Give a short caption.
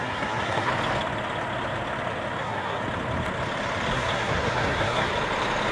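Detroit Diesel Series 60 12.7-litre inline-six diesel engine of a Freightliner FLD120 tri-axle dump truck running as the truck drives.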